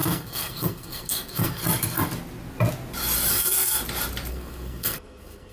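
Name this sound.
cordless drill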